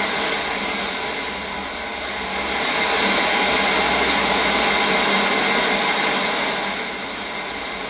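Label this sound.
static noise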